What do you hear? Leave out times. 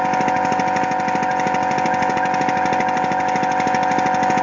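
Polly Trojan 5-inch gauge model locomotive running fast on compressed air: a rapid stream of air exhaust beats from the cylinders and clattering valve gear and rods, over a steady whine.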